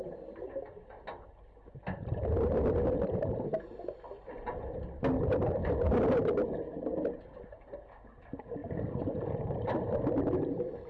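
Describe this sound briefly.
Scuba regulator breathing underwater.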